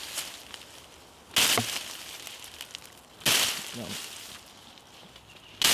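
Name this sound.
twigs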